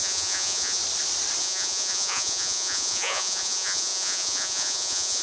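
A dog gives two short, sharp barks about a second apart near the middle, over a steady high-pitched background hiss with faint, regular chirps.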